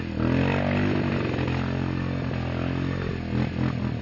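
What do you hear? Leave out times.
Yamaha Grizzly 550 ATV single-cylinder engine with a Barker's slip-on exhaust, revving hard in long rising and falling surges as the quad pushes through deep muddy water.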